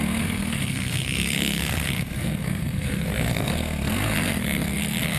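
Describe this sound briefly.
Off-road dirt bike engine, heard close from the bike's own mounted camera, revving up and down as the rider accelerates, shifts and backs off along a rough dirt race track; its pitch keeps rising and falling.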